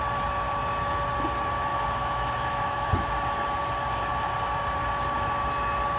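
Home-built plasma electrolysis reactor running with its electrodes immersed: a steady electrical hum with two high whining tones over a hiss, with a few faint clicks.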